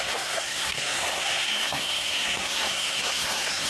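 Seasoned chicken pieces sizzling in a hot pot while a wooden spoon stirs them, a steady wet frying hiss with a few light knocks of the spoon against the pan.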